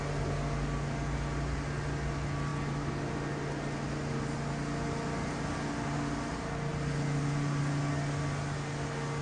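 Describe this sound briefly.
Steady low machine hum in city street ambience, with a few fainter steady tones above it.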